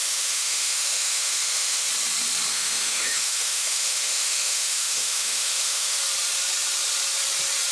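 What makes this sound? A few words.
angle grinder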